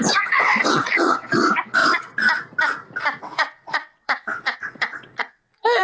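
A woman laughing hard in rapid, breathy bursts that grow sparser and gasping. Near the end the laughter turns into a long, high, wailing cry that rises in pitch.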